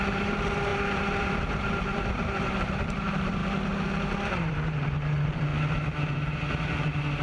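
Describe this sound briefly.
Raket-class racing kart's two-stroke engine running at racing speed, heard from onboard.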